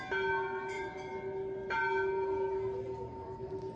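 Hindu temple bells struck twice, about a second and a half apart, each strike ringing on with a long, steady tone.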